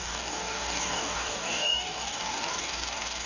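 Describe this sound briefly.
Shop power tools running: a bench grinder's spinning wheel grinding a steel ferrule, and a belt grinder working a wooden tool handle turned on a drill. The steady motor whir changes abruptly a few times.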